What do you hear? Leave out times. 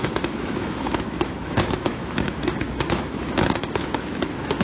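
Aerial fireworks display: a continual barrage of shells launching and bursting, with dense crackling and sharp bangs over a steady rolling rumble.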